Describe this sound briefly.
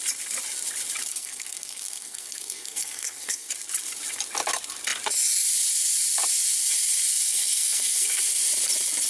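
Glutinous rice and Chinese sausage sizzling in a carbon-steel wok, with a metal spatula scraping and tossing the rice against the pan.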